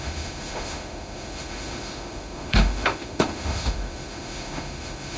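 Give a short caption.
Hands handling a pack of socks on a plastic hook hanger on a wooden tabletop: soft fabric rustling and light knocks.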